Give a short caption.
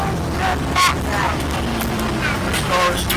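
Inside a moving city bus: steady engine drone and road rumble, loud and unbroken, with passengers' voices talking over it.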